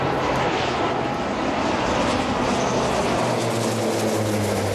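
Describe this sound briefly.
Fuji T-7 turboprop trainers flying over in formation, their propellers giving a steady droning note.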